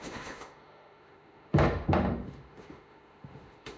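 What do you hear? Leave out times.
Cardboard packaging being pulled and torn off a prehung interior door unit.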